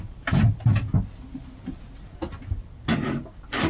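A few short, irregular knocks and clicks: a cluster about half a second to a second in, then more near the end.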